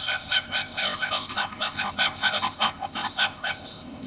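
Domestic geese honking: a rapid run of short, repeated honks that dies down shortly before the end.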